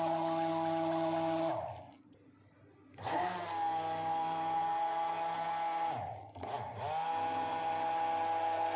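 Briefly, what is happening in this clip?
Corded electric blender churning curd and water into lassi in a steel pot.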